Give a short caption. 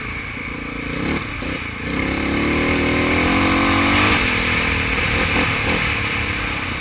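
1985 Honda XR600R's single-cylinder four-stroke engine pulling the dirt bike along a grassy track and trail, its revs rising and falling several times as the throttle is rolled on and off.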